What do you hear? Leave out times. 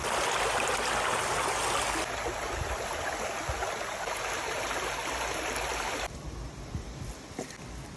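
Shallow stream water rushing steadily over rocks.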